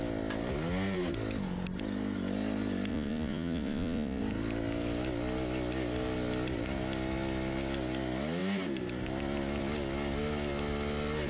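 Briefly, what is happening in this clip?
Off-road motorcycle engine running under load, its revs rising and falling as the throttle is opened and closed.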